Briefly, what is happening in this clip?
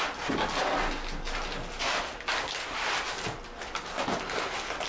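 Irregular knocks, scrapes and swishes of a person moving about and handling things off camera.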